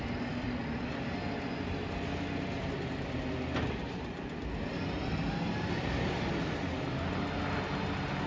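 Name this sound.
garbage truck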